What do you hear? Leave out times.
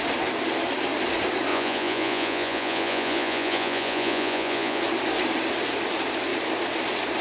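Model electric train running steadily along its track, a continuous rumble of wheels and motor.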